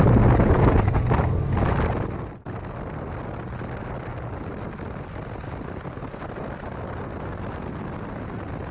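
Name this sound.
car engine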